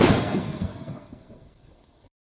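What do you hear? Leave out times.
Whacky Tobacky 500-gram fireworks cake firing shells.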